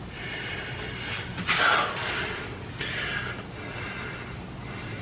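A person's short, sharp breath out through the nose about two seconds in, with quieter breathing around it.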